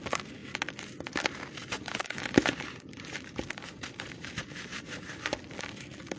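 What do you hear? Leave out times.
Hands crumbling and squeezing lumps of dry, powdery dirt and sifting the powder through the fingers, a crunchy crackling in uneven bursts.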